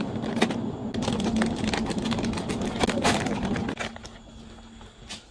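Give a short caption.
Plastic snack wrappers and a paper biscuit carton being handled, crinkled and torn open by hand.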